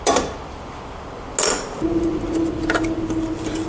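Two sharp clicks about a second and a half apart as parts are handled in a car's engine bay, then a few faint ticks over a faint steady hum.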